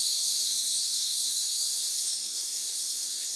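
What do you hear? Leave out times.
A loud, steady chorus of insects shrilling high in pitch, dropping in loudness in a few steps.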